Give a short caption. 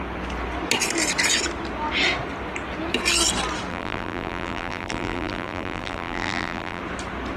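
Metal forks clinking and scraping on a ceramic plate.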